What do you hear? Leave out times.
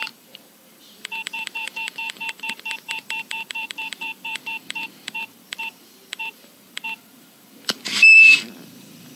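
Nokia 2600 keypad tones.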